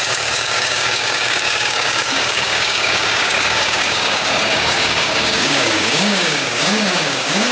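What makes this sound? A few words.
motorcycle engine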